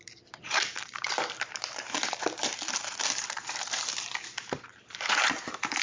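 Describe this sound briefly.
Plastic wrap and foil trading-card packs crinkling as they are handled, in irregular bursts.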